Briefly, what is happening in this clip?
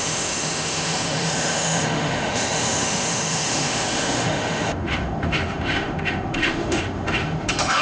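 Small wooden part being sanded on a disc sander.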